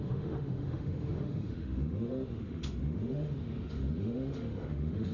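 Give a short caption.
Racing motorcycle engines running.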